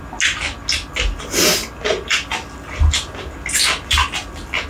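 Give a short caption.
Close-miked eating by hand: fingers squeezing and mixing cooked rice on a tray, with wet mouth clicks from chewing. It comes as a dense string of short crackles and smacks, with a few soft low thumps.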